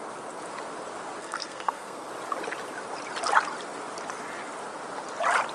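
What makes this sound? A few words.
sea birds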